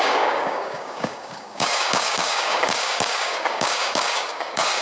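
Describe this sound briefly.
Pistol fired during a practical-shooting stage.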